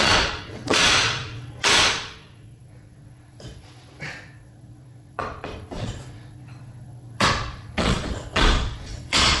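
Hard knocks as a hand tool strikes the front hub and suspension parts: three loud blows about a second apart, a pair of soft taps midway, then a quicker run of five blows near the end.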